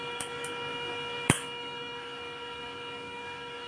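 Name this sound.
welding machine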